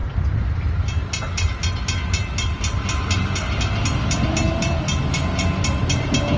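Railroad crossing bell ringing at about four strokes a second, starting about a second in as the crossing gates begin to rise after the train has passed. Under it is the low rumble of the departing freight train, and near the end car engines pull away across the crossing.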